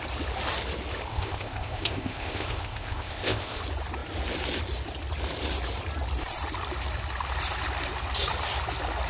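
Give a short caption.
Many pond fish thrashing at the water's surface in a feeding frenzy, a continuous churning of water broken by frequent sharp splashes. Wind rumbles low on the microphone.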